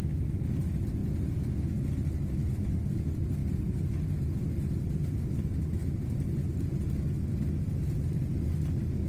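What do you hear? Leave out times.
Boeing 777 cabin noise during the takeoff and initial climb: a steady, deep rumble of the engines at climb power and the rushing air, heard from inside the passenger cabin, even in level throughout.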